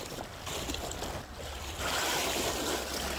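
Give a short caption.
Sea water washing against shore rocks.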